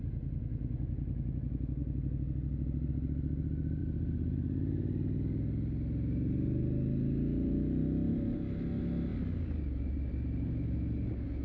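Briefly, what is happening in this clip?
Triumph Scrambler 900's parallel-twin engine running on the move, with wind rush over the microphone.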